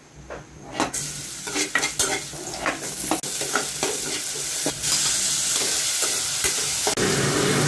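Chopped garlic and onion sizzling in hot oil in a pan while a metal spatula stirs and scrapes them, with light clicks. The sizzle starts about half a second in and becomes steady and louder in the second half.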